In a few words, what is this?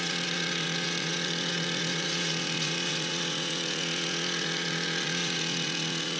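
hedge trimmer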